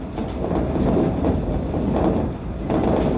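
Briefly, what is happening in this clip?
Shonan Monorail suspended SAFEGE car running along its overhead box-beam track, heard from inside the cab: a steady low running rumble from its rubber-tyred bogies, swelling and easing in loudness, with scattered knocks and rattles as the car shakes.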